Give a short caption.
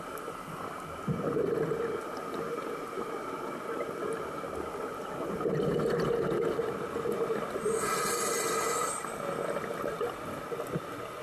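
Scuba diver breathing through a regulator underwater.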